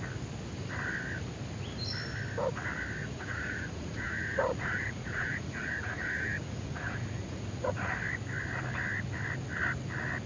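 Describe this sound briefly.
Kingfisher calls at a nest of young.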